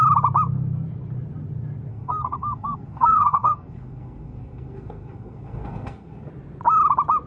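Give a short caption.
Zebra dove (perkutut) calling.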